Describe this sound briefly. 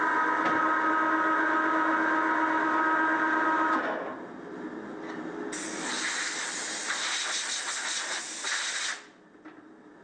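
Meuser metal lathe from 1955 turning an aluminium workpiece.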